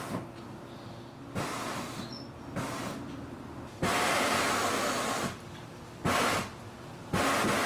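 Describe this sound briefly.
Air Lift air suspension dumping air from its bags as the car is lowered to the ground.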